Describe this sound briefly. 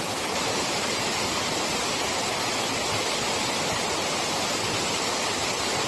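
Steady, even rush of a nearby waterfall, loud and constant.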